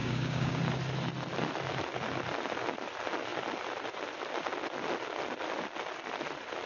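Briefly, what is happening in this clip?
Heavy rain pouring steadily, an even hiss of downpour.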